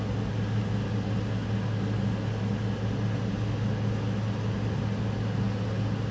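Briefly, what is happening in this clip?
Steady low background hum with an even hiss, like a running machine in a small room.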